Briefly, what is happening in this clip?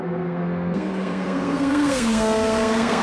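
Ferrari GT race-car V8s at full throttle. First the twin-turbo V8 of a 488 GTE passes, its pitch falling.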